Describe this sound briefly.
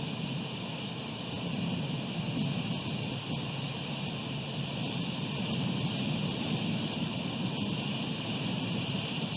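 Wind buffeting an outdoor camera microphone in rain.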